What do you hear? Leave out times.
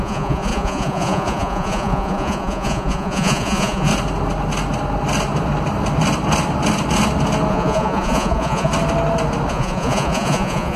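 Inside the passenger cabin of a Scania K320UA articulated bus under way: the five-cylinder Scania DC09 diesel runs with a steady low rumble while a gear whine rises in pitch several times as the bus picks up speed. The whine comes from the hub-reduction rear axle, a sound typical of Scania buses. Light interior rattles are heard throughout.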